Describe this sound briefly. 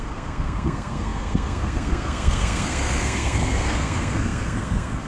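A car passing on the street.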